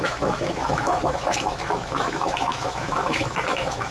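Large pot of water at a rolling boil with artichoke halves in it, bubbling faintly with many small, irregular pops.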